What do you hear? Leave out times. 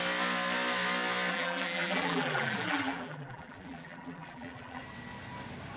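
Square-body Chevrolet pickup's engine pulling a weight-transfer sled in a stock truck pull.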